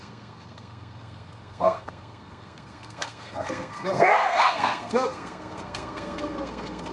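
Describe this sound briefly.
Dogs barking and yipping in play.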